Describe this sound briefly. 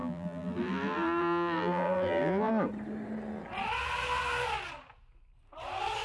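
Animal calls in turn.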